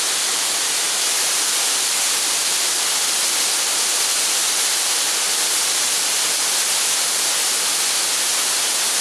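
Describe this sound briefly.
Waterfall plunging into its pool: a steady, unbroken rush of falling water with a lot of hiss.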